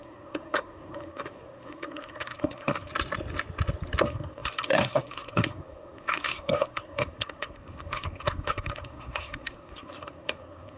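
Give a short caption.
Screwdriver working the screw of a plastic Plarail toy train's battery cover: irregular small clicks and scrapes of metal on plastic.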